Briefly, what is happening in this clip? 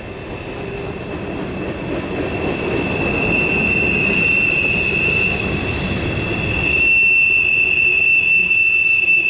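Freight train rolling past, its wheel flanges squealing against the rail in long, high-pitched tones over a steady rumble of the cars.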